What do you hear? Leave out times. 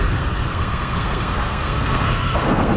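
Road and traffic noise from riding on a motor scooter through city streets: a loud, steady low rumble of engine and moving air.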